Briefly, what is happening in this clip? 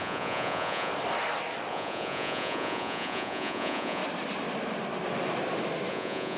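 Airbus A330 airliner passing low overhead on final approach, gear down.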